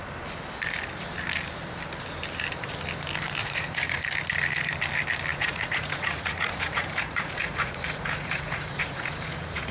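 A spray-paint can: a short hiss of spraying near the start, then the can shaken hard for several seconds, its mixing ball clacking rapidly several times a second.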